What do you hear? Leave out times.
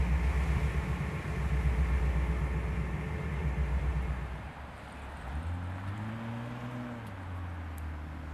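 Low, pulsing engine rumble.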